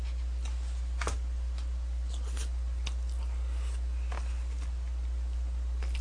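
A man eating with chopsticks: scattered light clicks of chopsticks on plastic lunchbox trays and chewing of a mouthful of grilled meat and rice, over a steady low hum.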